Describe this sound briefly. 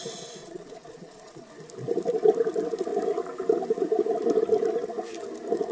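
Scuba diver breathing through a regulator, heard underwater: a short hiss on each inhale.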